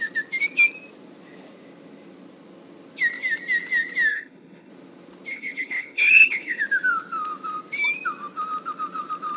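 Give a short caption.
Little Live Pets Secret Sweetie toy songbird whistling and chirping through its small speaker.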